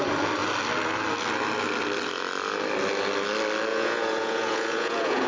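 Several autocross buggies' engines revving hard together as the pack slides through a dirt corner and accelerates away. The notes overlap, and the pitch rises about halfway through.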